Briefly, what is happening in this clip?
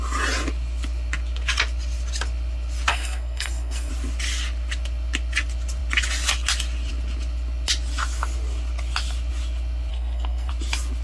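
A sheet of printer paper being folded and creased by hand: scattered soft rustles and short, sharp ticks as fingers press and slide along the folds. A steady low hum sits underneath.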